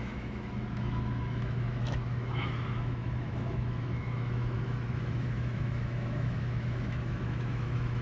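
Steady low mechanical hum over a constant outdoor background noise, with a brief click and a short rattle about one and a half to two and a half seconds in.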